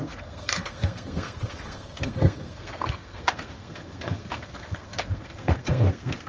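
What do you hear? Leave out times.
Kubota Sunshine compact tractor running steadily as it drives through a dry cornfield, with frequent irregular knocks and clatters over the engine noise.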